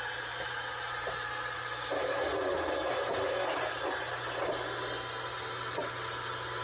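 Small wood lathe running steadily with its motor hum, with a louder rough rubbing from about two to five seconds in and a few sharp knocks as a wooden piece is worked on the spinning lathe.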